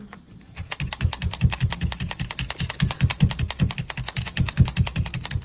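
Multi-needle felting pen stabbing wool into a cloth-covered foam felting base, a fast, even run of ticks that starts about a second in and goes on at several strokes a second.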